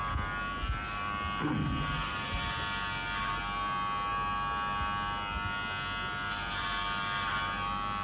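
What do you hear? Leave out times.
Electric hair clipper running steadily with a motor buzz while cutting hair over a comb.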